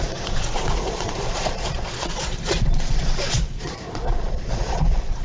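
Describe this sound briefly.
A sealed trading-card hobby box being torn open by hand: plastic wrap tearing and crinkling, with scattered knocks and clicks as the cardboard and foil packs are handled.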